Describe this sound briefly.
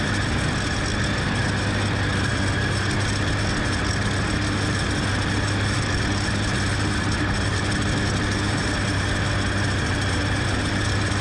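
Tractor engine running as it pulls a mower through standing grass.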